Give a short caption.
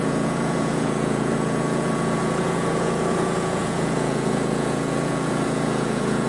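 Wood-Mizer portable band sawmill running steadily as its band blade saws a slab off an apple log.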